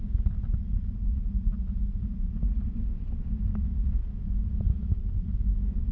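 Wind buffeting an action camera's microphone on a parasail harness in flight: a steady, loud, low noise, with a few faint ticks.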